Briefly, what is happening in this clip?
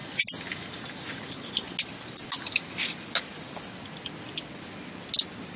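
Scattered clinks and taps of utensils against a two-handled metal cooking pot and a ceramic plate while cooking fish and green banana curry.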